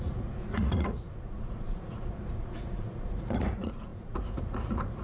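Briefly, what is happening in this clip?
Metal tools clanking and clinking against a Kawasaki Prairie 300 rear differential housing as the nut inside it is worked loose with a homemade flat-stock tool and bar.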